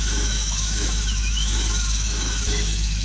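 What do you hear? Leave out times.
Steady wind and water noise rumbling on an action camera's microphone.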